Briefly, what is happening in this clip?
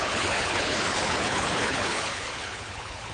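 Small ocean waves breaking and washing up a sandy beach.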